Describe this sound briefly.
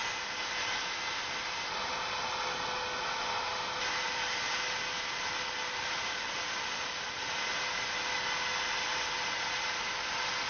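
BobsCNC E3 desktop CNC router's spindle motor whining steadily as a V-bit carves stars into wood, with a steady hiss of cutting. The whine dips slightly in pitch every so often as the bit takes load in the cut.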